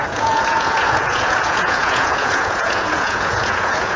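Badminton arena crowd applauding a won point: dense clapping that cuts off suddenly near the end.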